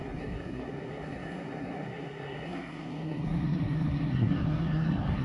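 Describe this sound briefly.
Motor of a Rescue 17 RC fireboat running with a steady hum.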